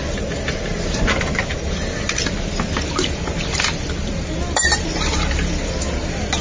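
Scattered light clinks and knocks of steel plates and tumblers, with one sharp metallic clink about four seconds in.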